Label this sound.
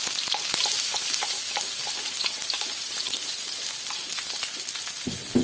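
frying food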